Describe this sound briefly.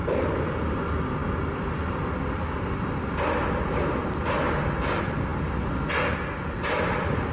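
Steady din of traffic and machinery around a construction site.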